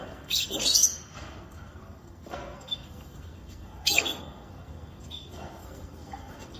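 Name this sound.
parrot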